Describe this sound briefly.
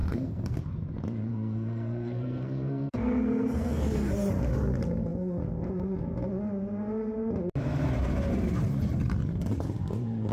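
Rally car engines revving hard on a street stage, the pitch climbing and dropping again and again with gear changes and lifts off the throttle. The sound comes in several short takes that break off abruptly, one after another.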